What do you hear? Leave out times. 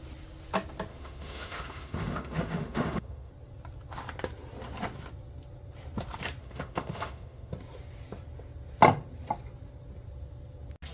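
Kitchen handling sounds: scattered knocks and clinks of dishes and utensils, with rubbing.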